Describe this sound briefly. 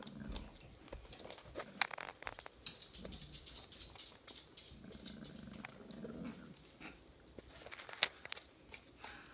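Puppy gnawing on a chew bone: faint crunching and a few sharp clicks of teeth on the bone, with a low growl now and then.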